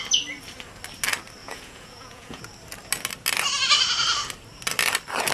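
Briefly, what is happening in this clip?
Scales being scraped off a silver pomfret (rupchanda) against the iron blade of a boti: a run of short, rasping scrapes.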